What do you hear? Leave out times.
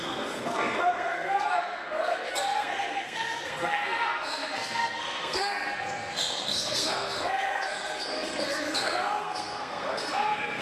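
Basketball being dribbled on a hardwood gym floor during live play, its bounces mixed with indistinct shouting and chatter from players and spectators, echoing in the gymnasium.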